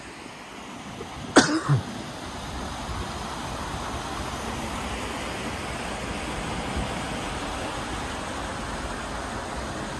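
A person coughing, two quick loud bursts about one and a half seconds in, over a steady hiss of road traffic that swells slightly afterwards.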